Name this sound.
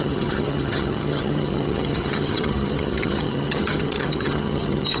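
power tool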